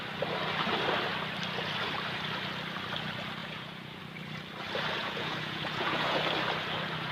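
Shallow seawater sloshing and washing over a sandy tidal flat, swelling twice, with a steady low hum underneath.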